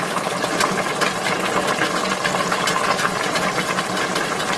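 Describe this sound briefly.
Pot of water and potatoes boiling on the stove: a steady bubbling with many small pops.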